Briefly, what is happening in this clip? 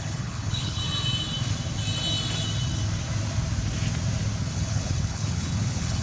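Steady low outdoor rumble of background noise.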